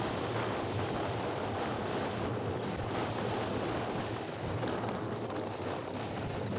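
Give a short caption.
Wind rushing over the microphone of a camera mounted on a moving car, mixed with steady road noise from the car driving. The sound is a dense, steady rush that swells and eases slowly.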